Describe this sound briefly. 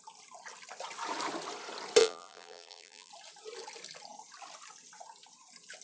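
Water being scooped out of a desert cooler's water tank with a steel bucket.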